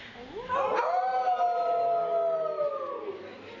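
A group of people howling in imitation of wolves. Several voices glide up together about half a second in into one long held howl, which sinks and fades a little after three seconds.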